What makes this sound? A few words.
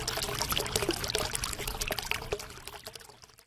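liquid pouring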